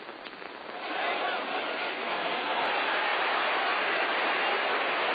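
Arena crowd noise, a steady hubbub without distinct voices that swells up about half a second in and then holds.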